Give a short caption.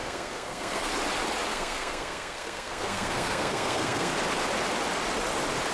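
Ocean surf.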